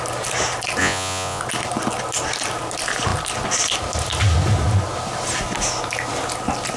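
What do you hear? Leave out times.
Pug puppy chewing and gnawing on a small plush toy: faint, irregular clicks and snaps of its teeth and mouth, with a steady low hum underneath.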